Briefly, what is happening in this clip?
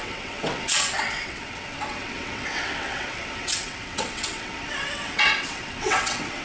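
Small toys clicking and clinking against a glass tabletop as they are tapped and set down: about seven sharp knocks spread unevenly.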